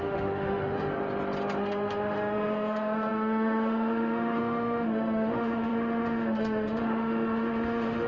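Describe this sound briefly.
Rally car engine heard from inside the cabin, running hard at high revs.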